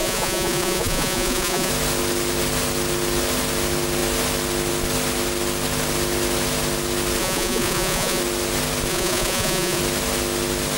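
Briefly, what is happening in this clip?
Audio dropout on an old videotape transfer.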